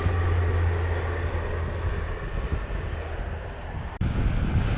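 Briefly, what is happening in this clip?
Aircraft engines of a plane low on final approach, a steady roar with a low rumble.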